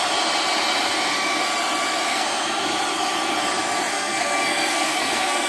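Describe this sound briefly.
Small handheld electric hair dryer running steadily, blowing air onto burning charcoal in a barbecue grill to fan the coals.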